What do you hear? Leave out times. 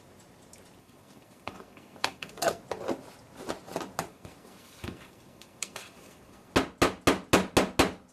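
Kitchen handling sounds: scattered clicks and knocks of containers and utensils being set down and moved.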